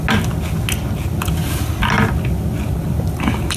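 A person chewing a mouthful of raw jalapeño pepper: a few short, separate crunches and wet mouth clicks, the loudest about a third of half a second in and another around one and a half seconds in.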